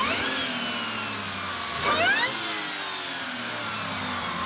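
Engine revving twice: each rev climbs quickly in pitch, then falls away slowly as it winds down.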